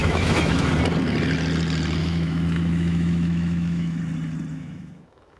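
Tracked over-snow vehicle (a Spryte) passing close by: its engine running with a steady drone under a clatter of tracks. The sound fades away about four seconds in and is gone a second later.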